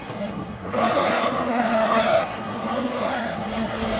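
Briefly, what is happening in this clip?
Racing powerboat engines running at high speed, the pitch wavering as the boat skims the water.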